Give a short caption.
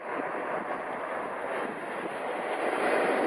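Incat Crowther 40 m high-speed catamaran ferry running at speed as it passes: a continuous engine roar with faint shifting tones.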